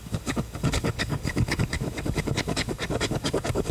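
A coin scratching the coating off a paper scratch-off lottery ticket in quick, short, repeated strokes, several a second.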